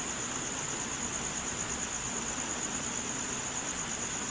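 A cricket trilling steadily in a high, continuous pulsing tone, over a faint even hiss.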